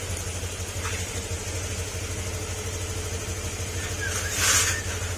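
Honda Click 125 scooter's single-cylinder engine idling steadily on a newly fitted ECU, with a brief hiss about four and a half seconds in.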